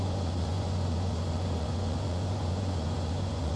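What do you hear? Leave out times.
Light aircraft's engine and propeller droning steadily in cruise-descent, with a strong low hum and no change in pitch or level.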